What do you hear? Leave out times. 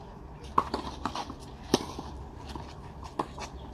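Tennis rally on a clay court: sharp racket hits on the ball and ball bounces, eight or so irregularly spaced impacts.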